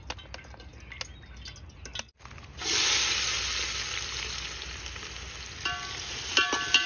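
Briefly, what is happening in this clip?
Sliced onions dropped into hot oil in an aluminium pot over a wood fire, sizzling loudly and slowly easing off.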